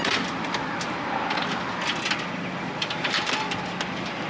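Scattered light knocks and clatters of gear being handled in a motorhome's storage bay, the loudest a sharp double knock about a quarter second in, over a steady low hum.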